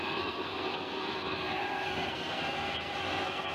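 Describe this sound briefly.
Belarus 510 tractor's diesel engine running steadily under load as it pulls a double disc harrow through the soil.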